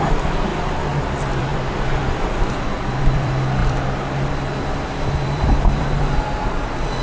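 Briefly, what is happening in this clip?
City street traffic noise: a steady low engine hum that comes and goes, with a few sharp knocks.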